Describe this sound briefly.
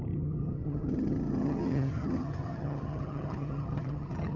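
Two-stroke Yamaha YZ125X dirt bike engine being ridden hard off-road, its pitch rising and falling over and over as the throttle is opened and closed, with some clattering and scraping from the bike.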